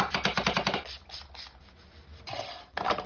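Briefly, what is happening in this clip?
Close-miked cookware handling: an aluminium pressure-cooker lid is set and turned onto its pot.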